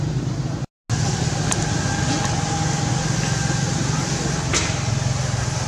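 Steady background noise with a low engine-like hum, like a motor vehicle running nearby. The sound cuts out completely for a moment about a second in, then carries on, with two faint ticks.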